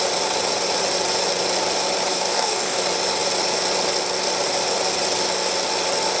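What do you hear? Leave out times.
Steady mechanical hum with hiss, typical of a film projector running while silent home-movie film is played back.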